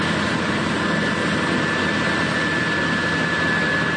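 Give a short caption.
Claas Lexion combine harvester running steadily while cutting wheat.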